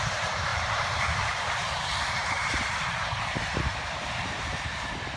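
Boeing 747's jet engines running loud during the landing roll on a wet runway: a steady, even noise that slowly fades as the jet slows and moves away. Wind buffets the microphone with irregular low rumbles.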